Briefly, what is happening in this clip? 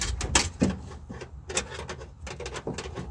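Scattered clicks, taps and light rattles of lock rods, clips and a metal bracket being handled inside a 2012 Nissan Frontier's bare metal door shell.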